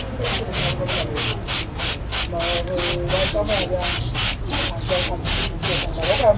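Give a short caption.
Aerosol can of Plasti Dip spraying onto an alloy wheel.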